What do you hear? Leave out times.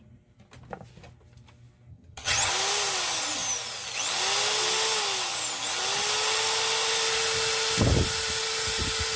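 Corded electric drill run in repeated trigger pulls: about six runs, the first two brief. Each run starts with a whine rising as the motor spins up and ends with a falling whine as it coasts down. This is a test run after repair of a fault that had made the drill stop during work.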